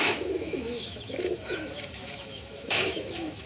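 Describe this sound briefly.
Domestic pigeons cooing softly, broken by four sharp, loud noises.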